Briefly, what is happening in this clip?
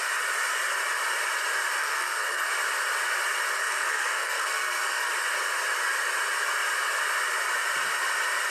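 Radio receiver hiss from a 2-metre amateur-band receiver with no station transmitting.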